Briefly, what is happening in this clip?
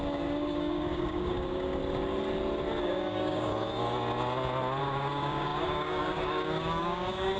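Yamaha TZ250 two-stroke racing motorcycle engine heard from on board at speed, its pitch repeatedly climbing under acceleration and dropping through braking and corners, over steady wind rush on the microphone.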